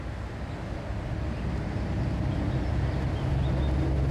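A motor vehicle's engine running close by: a steady low hum that grows louder over the second half.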